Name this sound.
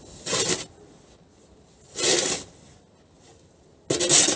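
snow shovel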